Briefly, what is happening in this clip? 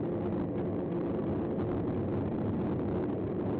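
Loud, steady wind rumble on the microphone of a camera mounted on a mountain bike riding at speed.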